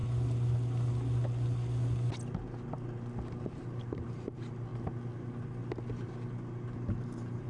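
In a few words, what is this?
gelato machine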